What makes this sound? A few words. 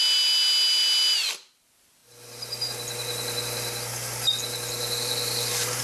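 band saw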